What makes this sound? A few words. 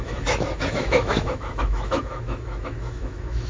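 dog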